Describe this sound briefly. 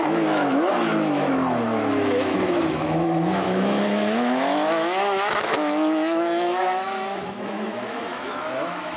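Porsche 911 GT3 rally cars' flat-six engines revving hard, the pitch climbing and dropping again and again through upshifts and braking downshifts as several cars pass in turn.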